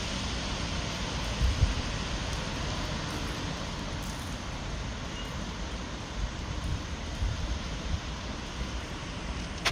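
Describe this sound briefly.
Wind buffeting the microphone in irregular gusts, over a steady hiss of distant road traffic.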